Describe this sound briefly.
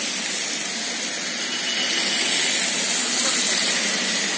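Street traffic: a steady rush of passing vehicles and engines.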